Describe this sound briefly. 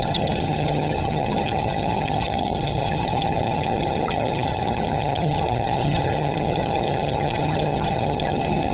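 Underwater rush and bubbling from a scuba diver's exhaled regulator bubbles, heard muffled through an action camera's waterproof housing, a steady churning noise with a few brief louder bubble bursts.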